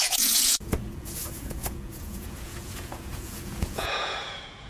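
Toothbrush scrubbing teeth in a short, loud burst, then a quiet bathroom with a few small clicks and a brief hissing rush about four seconds in.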